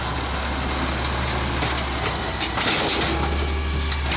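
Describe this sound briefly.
Diesel engine of a side-loading garbage truck running as the truck pulls up and stops, with several short air-brake hisses.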